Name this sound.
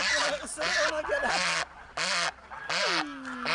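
goose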